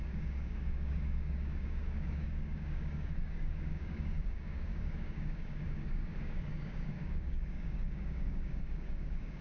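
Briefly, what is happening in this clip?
Scania L94UB single-decker bus running on the road, heard from inside the passenger saloon: a steady low rear-mounted diesel drone mixed with road and body rumble. It grows gradually louder through the stretch.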